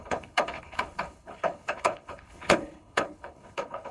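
Phillips screwdriver turning a screw by hand into a plastic blind insert in a Jeep tailgate: a run of short creaks and clicks, about three a second.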